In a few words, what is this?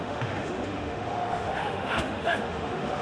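boxing crowd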